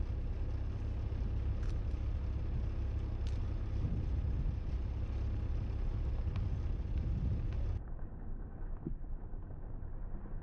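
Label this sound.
chainsaw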